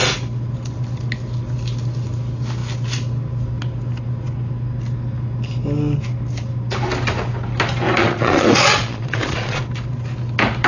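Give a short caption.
Trading cards and plastic penny sleeves being handled: bursts of rustling and light clicks.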